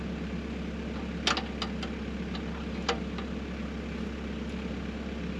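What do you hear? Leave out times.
Engine of a tracked snow blower idling steadily, with a few sharp metallic clicks from hands and tools working on the machine.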